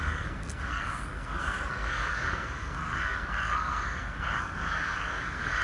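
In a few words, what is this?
crow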